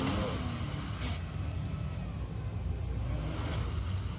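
Engine of a three-door Mitsubishi Pajero 4x4 running steadily under load as it crawls through deep mud and water. The tyres churn and splash mud.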